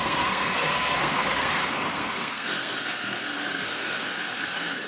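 Electric hand mixer running steadily, its beaters creaming butter and sugar in a glass bowl; it switches off shortly before the end.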